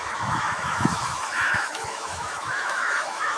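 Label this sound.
bird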